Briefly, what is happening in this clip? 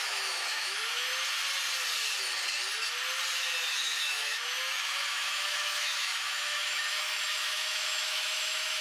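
Angle grinder with a cutting disc slicing through the metal mudguard bracket on a motorcycle's rear frame. It runs continuously, its motor pitch sagging and recovering again and again as the disc is pushed into the cut.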